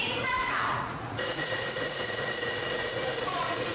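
A voice, then a steady ringing tone of several pitches held at once that starts suddenly about one and a half seconds in.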